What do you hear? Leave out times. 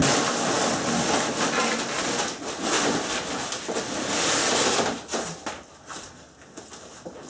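A large wall panel of 5 mm plywood on pine framing being tipped up and turned over by hand.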